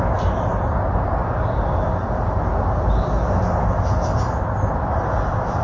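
Outdoor background: a steady low rumble, with a few faint, short bird calls, a quick cluster of them about four seconds in.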